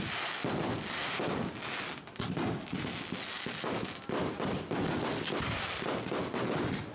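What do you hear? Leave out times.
Fireworks display.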